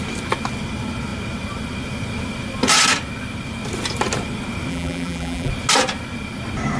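A gloved hand working in the open firebox of a Winnerwell Woodlander Double View wood-burning stove. There are a few light clicks, a short louder scrape about three seconds in, and a sharp knock about six seconds in.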